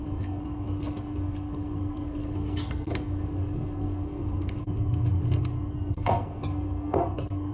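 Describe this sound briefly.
Kitchen knife cutting strawberries on a cutting board.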